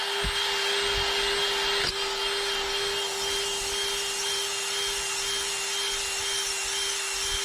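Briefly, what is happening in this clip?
Cordless drill spinning a spring-loaded stone hone inside a Ford big-block V8's cast-iron cylinder bore. The stones grind steadily against the wall over a steady motor whine, honing a crosshatch into the rust-pitted bore.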